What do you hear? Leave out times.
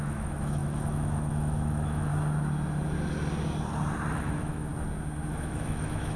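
Outdoor noise of wind buffeting the microphone over road traffic.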